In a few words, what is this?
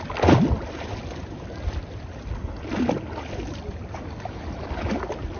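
sea waves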